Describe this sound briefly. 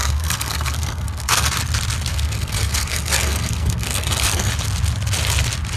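Clear plastic flower wrapping crinkling and crackling as a bouquet is handled and unwrapped.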